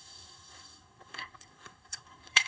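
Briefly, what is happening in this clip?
Metal spoon and fork clinking and scraping against a bowl of salad while food is scooped up.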